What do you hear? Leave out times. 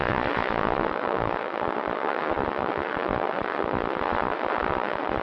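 Wind rushing and buffeting over the onboard camera of a foam RC flying wing in low, fast flight.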